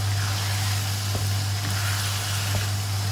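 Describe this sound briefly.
Chilli paste sizzling as it fries in a wok, stirred with a wooden spatula, with three sharp knocks of the spatula against the pan. A steady low hum runs underneath.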